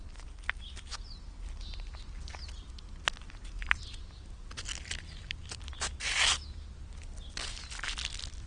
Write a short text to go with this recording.
quiet ambience, very hot summer afternoon, walking over white sand